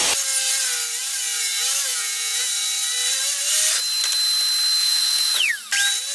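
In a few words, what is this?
table saw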